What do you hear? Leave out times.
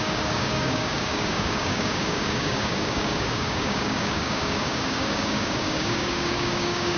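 Waterfall water pouring and splashing, a loud steady rush with no let-up.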